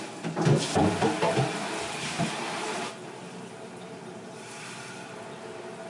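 Kitchen tap running into the sink while dishes are washed, with dishes and utensils knocking and clattering in the basin for a couple of seconds. The running water stops about three seconds in, leaving a fainter hiss.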